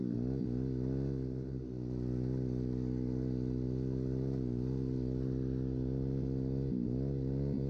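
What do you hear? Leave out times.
Regulmoto Seven Medalist 150E pit bike's single-cylinder four-stroke engine running under steady throttle while riding through snow.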